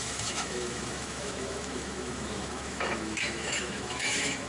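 Soy-sauce and oyster-sauce mixture with browned garlic and onion sizzling steadily in a frying pan on a gas burner. A few short, louder sounds come about three to four and a half seconds in.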